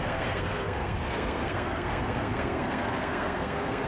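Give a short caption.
Boeing 777-200 airliner on final approach, its two turbofan engines growing louder as it comes in low overhead.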